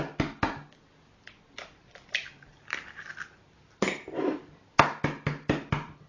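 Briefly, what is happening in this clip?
A metal spoon and eggs knocking against a glass mixing bowl: runs of quick clinks and taps as a well is hollowed in the flour and two eggs are cracked on the bowl and dropped in.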